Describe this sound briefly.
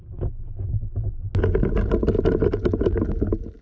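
Muffled underwater water noise: low rumbling and sloshing against an underwater camera housing as a spearfisher swims and handles a speared fish.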